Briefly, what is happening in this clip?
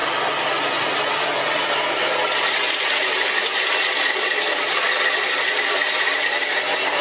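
Oil press machine running.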